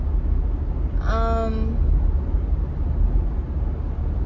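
Steady low rumble of a moving vehicle heard from inside the cabin. About a second in, a single brief pitched tone sounds for under a second.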